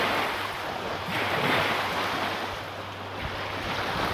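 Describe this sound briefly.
Surf washing onto the beach, with wind on the microphone.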